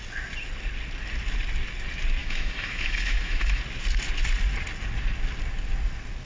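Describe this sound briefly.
Mountain bike descending a dirt trail, heard from a helmet-mounted microphone: wind buffets the microphone and the tyres and frame rattle over the ground.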